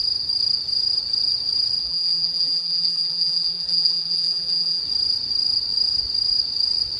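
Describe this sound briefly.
Autumn insects singing in a steady, continuous high-pitched trill.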